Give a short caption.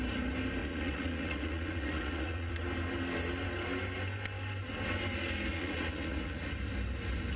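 Pro late model race car's V8 engine running at racing speed, its pitch rising and falling over and over as it accelerates and lifts.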